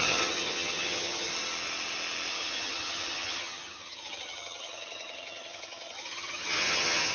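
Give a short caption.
Ryobi 18V cordless jigsaw switched on after a few handling clicks and run without cutting, its motor and reciprocating blade making a loud, steady whir.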